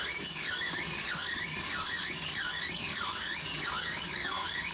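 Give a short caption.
Casdon Hoover Electron 1100 toy washing machine with its drum turned by hand, the suspension squeaking.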